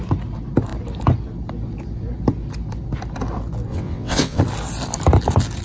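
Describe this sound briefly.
Small shrink-wrapped cardboard boxes of die-cast model cars being handled and pulled from a shipping carton: irregular taps, knocks and scrapes of cardboard.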